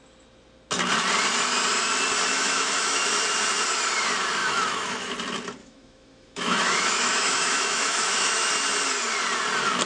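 Countertop blender grinding María cookies into crumbs, run in two pulses with a short pause between them. Each time the motor whine rises as it spins up and falls away as it is switched off. The blender is switched off and on so the cookies keep turning onto the blades.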